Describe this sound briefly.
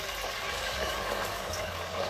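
Vegetable broth going into a hot frying pan of sofrito and toasted rice.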